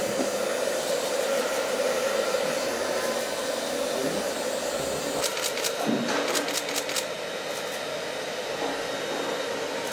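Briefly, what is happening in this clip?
Handheld hair dryer running steadily, blow-drying a long-haired cat's fur.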